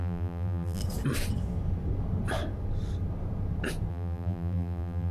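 A few short, soft breaths from people standing close together, over a low steady hum; the strongest comes about a second in.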